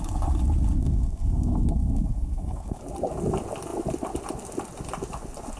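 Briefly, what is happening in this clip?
Underwater sound of small rocks rolling and clicking across the sea floor as the current and tide move them.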